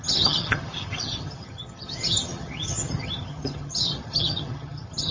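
Small birds chirping, many short high chirps scattered throughout, with a few quick upward-sliding notes about halfway through.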